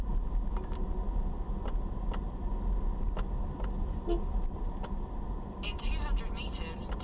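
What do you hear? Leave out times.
Steady low rumble of a car driving slowly on a dirt road, heard from inside the cabin.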